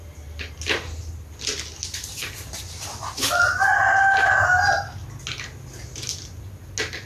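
A rooster crows once, about three seconds in, a single call lasting under two seconds. Light clicks and taps come and go around it.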